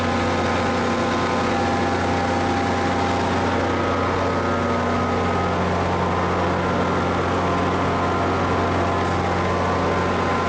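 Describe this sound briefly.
NJ Transit diesel locomotive idling: a loud, steady low engine hum with several steady higher tones over it.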